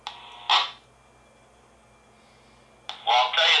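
Baofeng handheld radio receiving: two short bursts of radio noise near the start, then about three seconds in the squelch opens and another operator's voice comes through the radio's speaker, sounding narrow and tinny like a radio.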